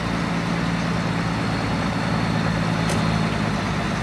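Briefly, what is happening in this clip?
Heavy diesel lorries moving slowly: a steady engine rumble as a lorry towing a fifth-wheel caravan rolls past.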